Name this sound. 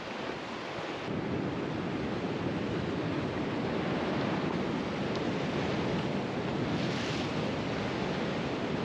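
ocean waves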